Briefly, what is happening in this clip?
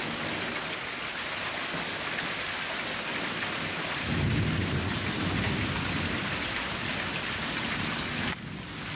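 Heavy rain falling steadily on lawn and pavement, a constant hiss.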